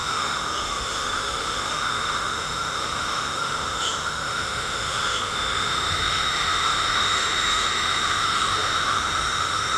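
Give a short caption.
Woodpecker ultrasonic scaler running against teeth to remove heavy tartar: a steady high whine over a hiss.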